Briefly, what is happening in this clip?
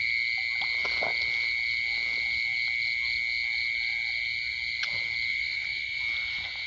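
Steady, high-pitched night chorus of frogs and insects calling.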